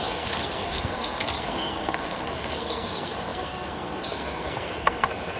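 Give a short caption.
Small birds singing and chirping in short, overlapping twittering phrases.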